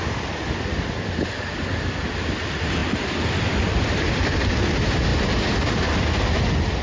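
Wind buffeting the microphone over the steady wash of ocean surf, the hiss of the surf swelling between about three and a half and six and a half seconds in.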